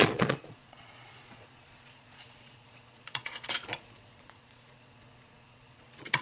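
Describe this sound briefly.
Short metallic clinks and taps from the tab lock washer, nut and hand tool on a tractor's pinion shaft being handled in a vise. They come in a few clusters.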